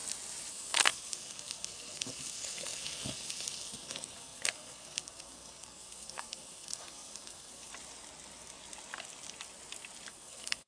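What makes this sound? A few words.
corn dog maker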